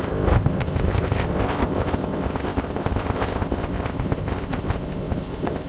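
Wind buffeting the microphone of a moving motorcycle, with the bike's engine running underneath as a steady rumble.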